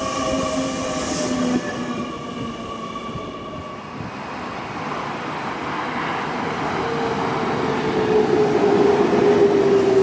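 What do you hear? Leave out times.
JR Kyushu 813 series electric multiple units running past, with the rumble of wheels on rail and the whine of the traction motors.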